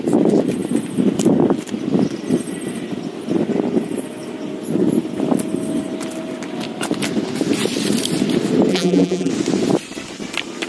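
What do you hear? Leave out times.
Footsteps and rustling in dry, matted grass and brush, with a few light knocks, as bent metal conduit hoops are handled and pushed into the ground.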